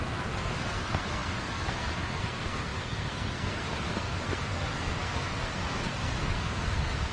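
Steady rushing noise of a mountain creek cascading down the valley, with wind buffeting the microphone and fluttering the low end. A single sharp tap near the end.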